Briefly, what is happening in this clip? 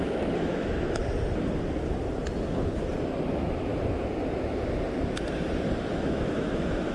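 Steady wash of surf with wind buffeting the microphone, and four faint sharp clicks spread through it.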